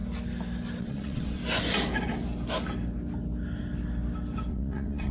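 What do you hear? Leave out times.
Steady hum of a shop heater running, with brief clicks and rubs of metal parts being handled as a shock absorber and its bracket are held against the frame.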